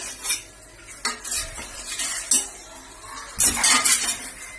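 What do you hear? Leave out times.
Stainless steel bowl and utensils clinking and knocking against each other.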